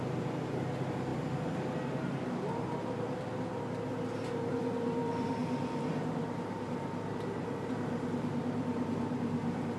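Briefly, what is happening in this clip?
Bus interior noise: the engine and the road rumbling steadily.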